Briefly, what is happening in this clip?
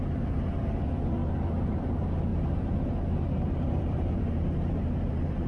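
Apollo Fox ultralight aircraft's engine and propeller running at a steady cruise setting, a constant drone heard from inside the cockpit.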